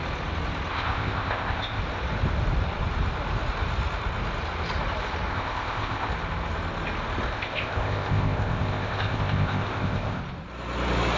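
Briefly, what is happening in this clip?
Diesel engines of forestry forwarders running. First a Rottne Blondin forwarder idles steadily. After a brief dip, a more uneven stretch follows.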